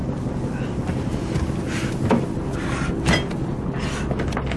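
Boat engine running with a steady low drone, with two sharp knocks about two and three seconds in.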